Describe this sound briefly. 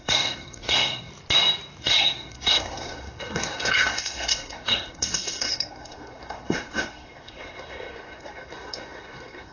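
Hand hammer forging a red-hot steel blade on an anvil.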